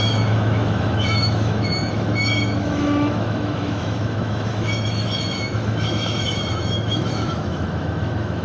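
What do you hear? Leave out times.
Diesel locomotives of a goods train rumbling past slowly.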